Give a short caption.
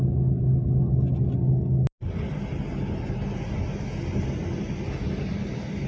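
Coach bus engine and road noise heard inside the moving cabin: a steady low hum and drone with a few brief rattles.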